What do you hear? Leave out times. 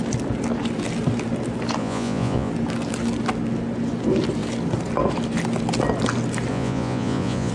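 Coconut milk pouring in a thin stream into a glass bowl of beaten eggs while a gloved hand squishes and stirs the mixture with pandan leaves: soft liquid splashing and squelching, with a few sharper small knocks.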